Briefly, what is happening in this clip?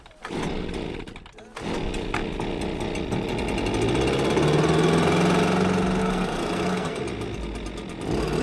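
Stihl handheld two-stroke leaf blower being pull-started: a few short pulls on the starter cord.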